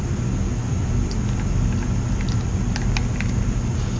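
Steady low background rumble with a faint high steady tone, and a few faint light clicks in the middle.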